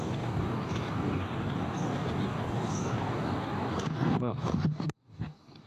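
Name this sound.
bird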